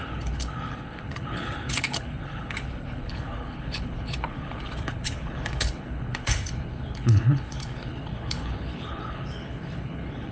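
Small plastic clicks and taps of a GoPro Hero13 Black's battery and side battery door being handled, scattered irregularly, with one sharper click about six seconds in.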